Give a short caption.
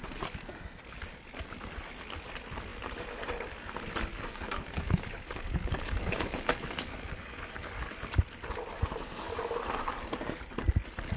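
Enduro mountain bike riding down a rocky trail: tyres crunching over rock and loose stones, with the bike clattering and knocking irregularly over the bumps, over a constant rumble of wind and ground noise on the handlebar-mounted camera.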